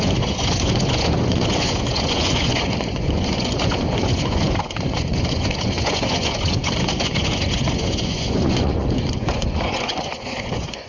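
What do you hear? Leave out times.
Downhill mountain bike ridden fast over a loose rocky trail, its tyres crunching on stones and the bike rattling and clattering over rapid knocks, with wind rushing over the helmet-mounted microphone.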